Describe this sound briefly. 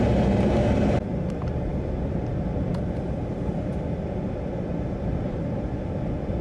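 Strong wind blowing and buffeting the microphone.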